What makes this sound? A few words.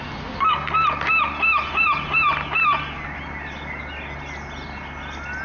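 animal call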